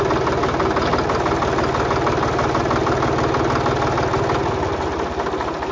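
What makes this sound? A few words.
tractor engine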